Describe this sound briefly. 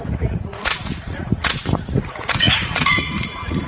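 A custom-built suppressed short-barrelled AR-style 9mm carbine firing a quick string of shots at steel plates, the plates ringing as they are hit. A short buzzy shot-timer beep comes just before the first shot.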